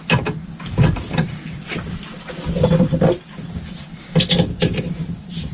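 Sharp metallic clanks and knocks of tools and parts being handled while a motorcycle rear shock absorber is dismantled, in a few separate groups, with a short rough scraping stretch about two and a half seconds in.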